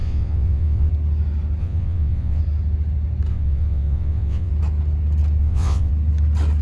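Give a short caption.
Steady low mechanical hum.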